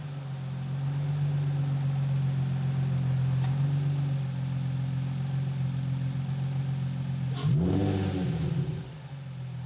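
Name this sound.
car engine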